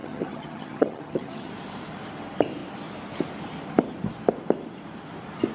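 Marker pen writing on a whiteboard: irregular short taps and ticks as the tip strikes and lifts off the board, about a dozen in a few seconds. A low steady hum runs underneath.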